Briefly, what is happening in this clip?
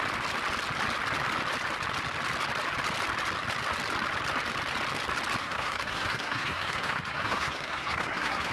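Steady rushing hiss of wind and road noise on a scooter moving at speed, even throughout, with no distinct engine note.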